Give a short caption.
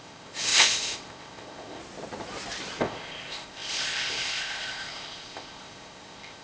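Breath and air hissing as a vinyl inflatable pony is blown up by mouth.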